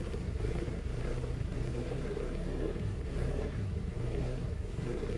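Lexmoto XTR 125's single-cylinder four-stroke engine running just after starting, revved up and down with the throttle and dropping back toward idle near the end. The carburettor is flooding, dripping petrol, which the owner puts down to a float stuck open.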